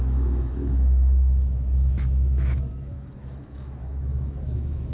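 Low engine rumble of a motor vehicle on the street, fading away about three seconds in, with two short clicks near the middle.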